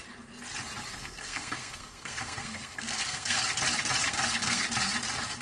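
Small electric gearbox motor running with a faint low hum that wavers in pitch under a rushing hiss, louder from about three seconds in. It is straining to turn a 3D-printed turbo impeller through tight plastic gears, a sign of too little clearance.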